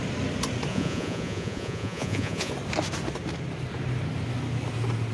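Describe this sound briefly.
A motor vehicle engine running with a steady low hum. A few light clicks and taps come from the hard plastic pet carrier and its bungee cord being handled.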